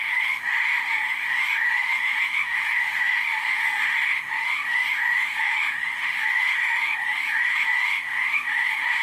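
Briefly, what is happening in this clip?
A dense chorus of many frogs croaking at once, their rapid calls overlapping into a continuous din with no pauses.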